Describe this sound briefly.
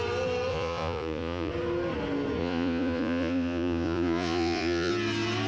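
Engines of small open-wheel race cars running as they lap a dirt oval, loud and continuous, the engine pitch rising and falling with the throttle.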